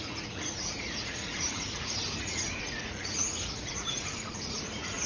Soundscapes > Other
A back garden recording of a group of common starlings from a tree 50m away.
bird, birdsong, common-starling, field-recording, morning, residential